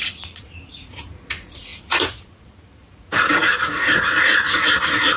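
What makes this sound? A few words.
spoon stirring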